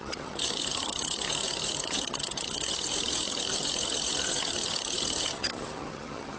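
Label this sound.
fishing reel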